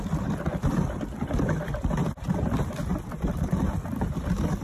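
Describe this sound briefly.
A dog sled moving over snow: rough, rumbling noise of the runners with wind buffeting the microphone.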